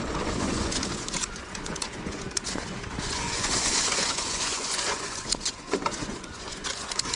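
Mountain bike riding over rough trail: irregular knocks and rattles from the tyres, chain and frame, with a longer hiss about four seconds in.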